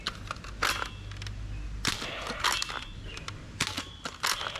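Toy foam-dart revolver blaster firing several times in succession: about five sharp snaps spaced roughly a half-second to a second apart, with lighter clicks of the blaster being primed between shots.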